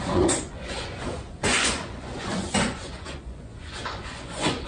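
A few light knocks and scrapes of a shop-light fixture being handled and shifted against the ceiling, the longest and loudest scrape a little under two seconds in.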